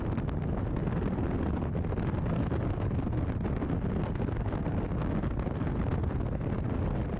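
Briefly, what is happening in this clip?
Indian Springfield motorcycle riding at a steady speed: wind rushing over the microphone, with engine and road noise beneath it.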